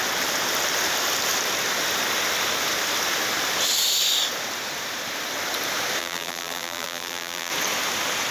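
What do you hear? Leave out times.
Steady rush of flowing river water, with splashing and water streaming off a fishing net as it is lifted out.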